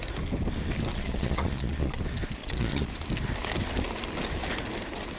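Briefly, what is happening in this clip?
Wind buffeting the microphone and mountain-bike tyres rumbling over a dirt trail, with frequent clicks and rattles from the bike over the bumps.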